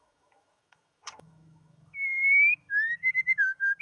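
White-rumped shama singing a short phrase of clear whistled notes: a long, slightly rising whistle about halfway in, then a quick run of shorter notes and a final rising note near the end. A single sharp click comes a little after a second in.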